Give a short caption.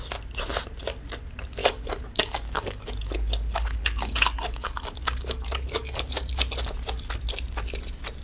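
Close-miked chewing of beef steak and grilled asparagus, with crunching and wet mouth clicks.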